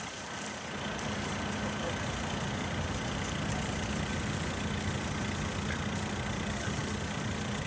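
A steady, low mechanical hum like an engine running at idle, growing a little louder about a second in.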